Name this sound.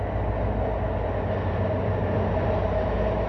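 freight train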